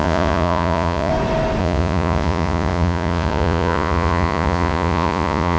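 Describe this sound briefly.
Steady background noise of a busy station hall, a constant low rumble with faint, indistinct voices.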